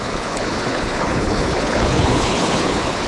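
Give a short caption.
Sea surf breaking and washing up a sandy beach.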